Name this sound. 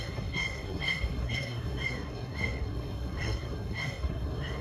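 cockatiel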